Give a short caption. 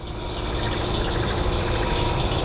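Night-time outdoor sound, boosted loud: steady cricket chirring over heavy hiss and rumble.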